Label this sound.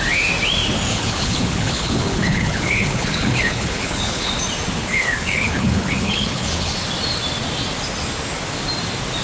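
thunderstorm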